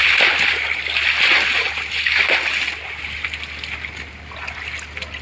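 Footsteps wading through shallow muddy water: three loud splashing steps about a second apart, then quieter sloshing from about three seconds in.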